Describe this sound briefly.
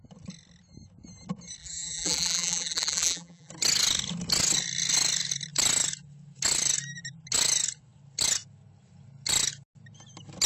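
American kestrel calling close to the microphone in a nest box.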